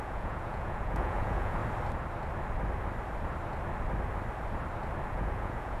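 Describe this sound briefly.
Steady outdoor background noise with a heavy low rumble and no distinct events.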